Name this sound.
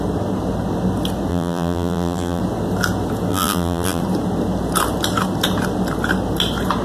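chewing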